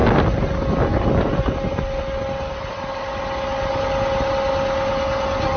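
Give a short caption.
MaxxForce DT diesel engine of a 2011 International DuraStar bucket truck running.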